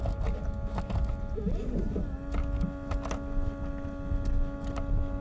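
Utility knife blade scraping and picking at hardened polyurethane construction adhesive in a wooden chair's leg joint: a run of small irregular clicks and scrapes as the glue has not yet released. A steady hum comes in about two seconds in.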